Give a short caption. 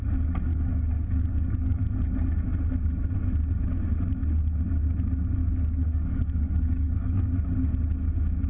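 Lycoming piston engine of a single-engine aerobatic plane running steadily at low power as the plane taxis, a heavy low rumble heard from a wing-mounted camera.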